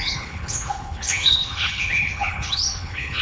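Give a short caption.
Small birds chirping and calling, quick whistled notes that glide up and down.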